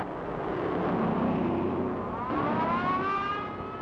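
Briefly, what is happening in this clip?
Police car siren wailing, its pitch rising and falling over and over, with the noise of a moving car beneath it.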